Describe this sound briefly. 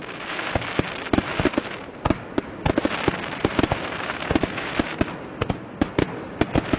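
Starmine fireworks barrage.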